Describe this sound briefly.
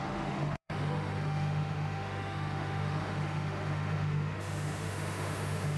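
Pilot LHXT400 automatic wood-line painting machine running with a steady low hum and a spray hiss.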